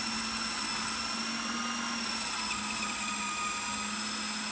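Electric blender running steadily, mixing a thick batch of twaróg cheese and dissolved jelly, with a high whine over a low hum.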